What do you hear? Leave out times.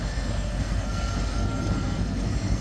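Freight train of hopper wagons rolling past on steel rails.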